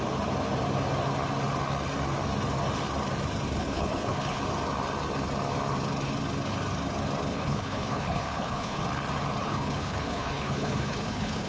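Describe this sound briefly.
Rescue helicopter's turbine engines and rotor running steadily at ground idle on the pad, warming up before takeoff.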